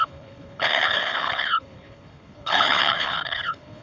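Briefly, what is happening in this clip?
Kingfisher nestlings begging.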